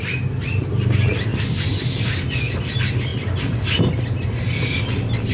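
Songbird nestlings in cardboard boxes giving short, high chirps on and off, with a single sharp tap about three and a half seconds in.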